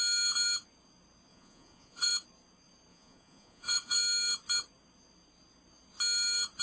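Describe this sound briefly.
Piezo buzzer sounding hand-keyed Morse code.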